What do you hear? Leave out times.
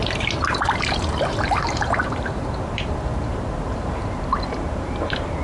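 Pool water splashing and dripping, picked up by an underwater camera.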